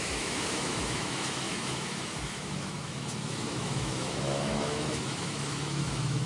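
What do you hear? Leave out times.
Small waves washing onto the rocks along a seawall, with wind on the microphone.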